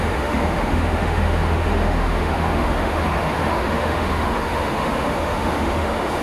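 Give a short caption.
A GWR Class 166 Turbo diesel multiple unit runs in alongside the platform and passes close by: a steady low diesel engine drone with rumbling wheel and rail noise.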